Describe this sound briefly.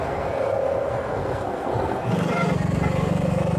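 Sendaren kite hummers on flying bapangan kites, buzzing in a steady drone with a fast flutter.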